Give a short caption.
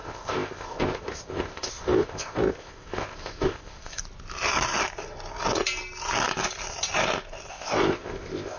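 Teeth biting and chewing through a lump of blue-tinted frozen ice in close-up, a run of sharp, brittle crunches with a couple of short pauses between bites.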